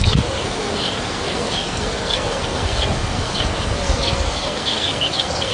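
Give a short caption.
Outdoor ambience of small birds chirping and twittering in short high calls throughout, with fainter wavering calls lower down. Wind buffets the microphone in low gusts.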